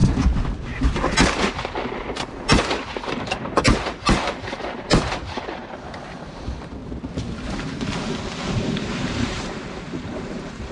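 Duck-hunting shotguns firing: about five sharp shots in quick succession over roughly four seconds, starting a second or so in. A low rumble is heard at the very start.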